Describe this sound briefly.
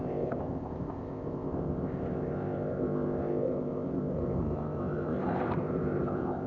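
Steady rushing noise of wind and wheels on an action camera riding on a moving electric scooter, with no engine note, and a few faint ticks.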